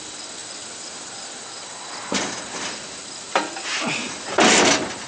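Crickets chirping steadily and faintly in the background. From about two seconds in come a few knocks and clicks, then a loud short metal clunk about four seconds in, as the engine and transmission are lowered on a shop crane into the car and come down onto the front suspension.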